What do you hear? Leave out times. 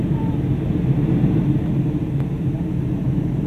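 Steady low drone of a Boeing 757-200's engines and airflow heard inside the passenger cabin in flight.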